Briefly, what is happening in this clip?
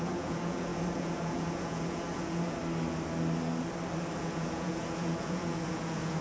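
Multirotor camera drone's propellers humming steadily at a constant pitch over a rushing noise.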